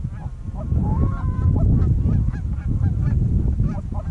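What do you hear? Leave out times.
Canada geese honking and clucking in quick, repeated calls over a low wind rumble on the microphone.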